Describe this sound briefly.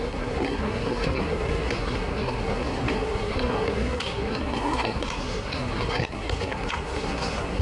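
A person chewing a mouthful of soft-bun chicken burger close to the microphone: frequent small wet mouth clicks and smacks at an irregular pace.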